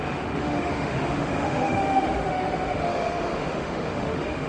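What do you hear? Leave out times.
Metro train arriving at an underground platform: a steady rumble of wheels on rails.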